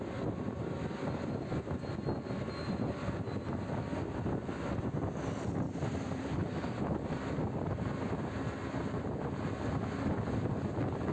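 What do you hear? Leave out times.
Steady rumble of a moving vehicle on a city road, with wind buffeting the microphone through the open side.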